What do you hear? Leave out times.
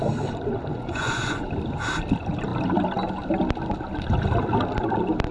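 Underwater sound picked up through a camera housing.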